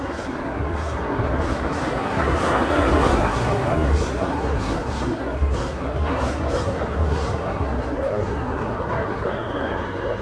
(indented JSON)
{
  "title": "R. Padre Feliciano Domingues - Jardim Mariliza, São Paulo - SP, 02965-140, Brasil - R. Padre Feliciano Domingues, 269 - Jardim Mariliza, São Paulo - SP, Brasil",
  "date": "2019-04-30 20:46:00",
  "description": "Paisagem sonora noturna.",
  "latitude": "-23.48",
  "longitude": "-46.70",
  "altitude": "768",
  "timezone": "America/Sao_Paulo"
}